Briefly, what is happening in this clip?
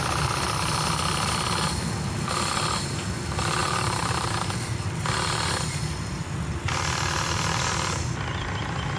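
Small model steam engine of a radio-controlled steam launch running with a rapid, steady knocking beat.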